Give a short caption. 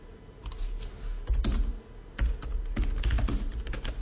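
Typing on a computer keyboard.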